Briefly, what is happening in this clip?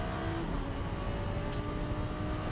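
Race car engine heard from inside the cockpit, accelerating hard through the gears: the revs climb again and again, dropping back at each upshift.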